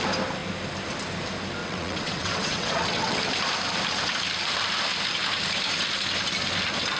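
Dense crackling and hissing of crumbling concrete debris and spraying water as a high-reach demolition excavator tears into a concrete office block, over the steady low hum of the machine's engine. The crackle grows louder about two seconds in.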